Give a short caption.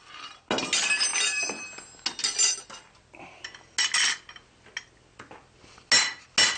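Hand hammer striking a red-hot steel bar on an anvil: about a dozen irregularly spaced blows, each with a bright metallic ring.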